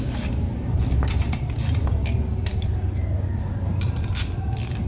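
Scattered metal clinks and clatter as engine parts and hand tools are handled, likely the bearing caps being fitted back on the engine block, over a steady low hum.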